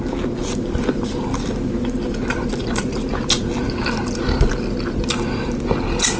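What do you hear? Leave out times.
A person chewing food with the mouth close to the microphone: faint, irregular soft clicks and small mouth noises.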